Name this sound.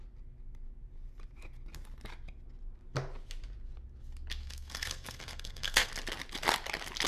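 foil wrapper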